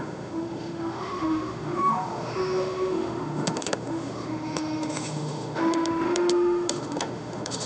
koepenick, orchestra, car window
Berlin, Germany, 26 October 2010